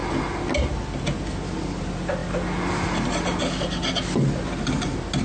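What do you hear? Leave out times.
Small pointed metal pick scratching and scraping in holes in the wooden body of an old hand plane, in short bouts, with scattered sharp clicks and taps.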